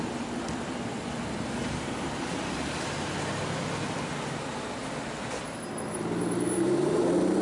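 Aston Martin DBS's 5.9-litre V12 running over street traffic noise. About five and a half seconds in, its engine note rises and grows louder, then holds at the higher pitch.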